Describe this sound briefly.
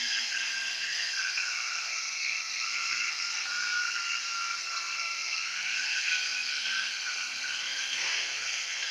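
Handheld electric sander-polisher running against a plaster wall.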